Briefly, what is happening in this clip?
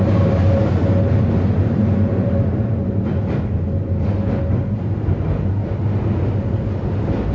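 Waterloo & City line 1992 tube stock train running through its tunnel, heard from inside the carriage.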